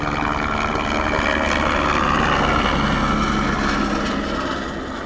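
Helicopter flying low overhead, its rotor and turbine noise swelling as it approaches, loudest about two to three seconds in, then fading as it moves away.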